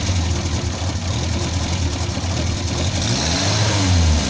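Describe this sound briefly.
A car engine running, its pitch rising and falling a few times as it is gently revved.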